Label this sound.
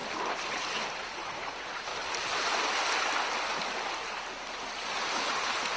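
waves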